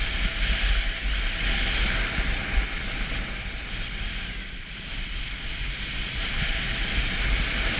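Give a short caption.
Skis carving on packed snow, the hiss of the edges swelling and easing turn by turn, under a steady rumble of wind on the camera's microphone.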